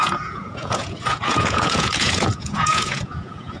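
Broken brick pieces clattering and scraping against each other and the woven plastic of a planter bag as they are handled, in irregular knocks with a denser scraping stretch about two seconds in. It cuts off abruptly just before the end.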